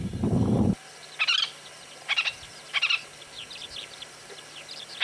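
Pratincoles calling: four short, sharp, harsh calls spread over a few seconds, with fainter chirps between them. Wind rumble on the microphone in the first second stops abruptly.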